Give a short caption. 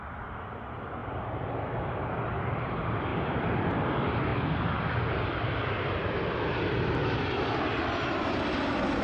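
ATR-72 turboprop cabin noise during the take-off roll: a loud, steady propeller and engine drone with a low hum.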